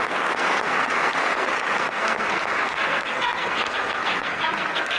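Concert audience applauding, with a steady pulse of sharp knocks about three to four a second running through it until near the end. As the applause thins, sustained instrument notes begin to sound.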